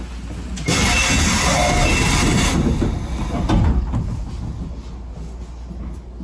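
Train noise: a sudden loud hiss about half a second in that lasts about two seconds, followed by a single clunk, then a low steady rumble.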